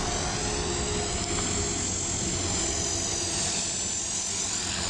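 CopterX 450 electric RC helicopter flying: a steady high whine from its motor and rotor that rises and falls in pitch as it moves about, over a low rumble.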